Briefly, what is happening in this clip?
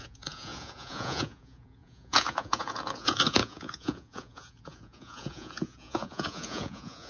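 Cardboard shipping case being opened by hand: packing tape scraped and torn and the flaps pulled apart, in a series of short, irregular scraping and tearing bursts.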